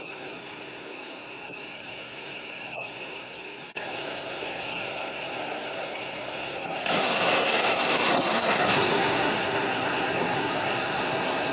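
Jet aircraft turbine whine with a steady rush. The sound of Air Force One, a Boeing VC-25A, as it stands on the tarmac. It jumps louder about six and a half seconds in, where the high whine falls in pitch and a steady rushing noise carries on.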